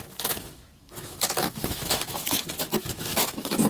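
Thin foam packing sheet being peeled off an air fryer and gathered up by hand: irregular rustling and crinkling, with a short lull about a second in.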